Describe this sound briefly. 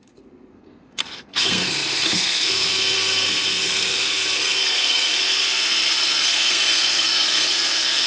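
A few light clicks.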